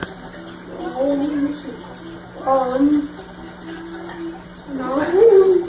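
Children's voices making short, unintelligible vocal sounds, in three brief bursts, the last and loudest near the end.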